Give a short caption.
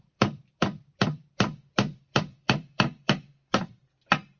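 Hammer nailing wooden roof planks onto a pigeon nest box.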